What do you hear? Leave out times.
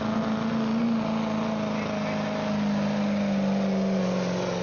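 Diesel pickup truck engine running hard at high revs under full load while pulling a sled, its pitch holding steady for most of the pull.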